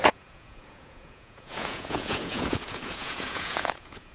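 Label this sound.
footsteps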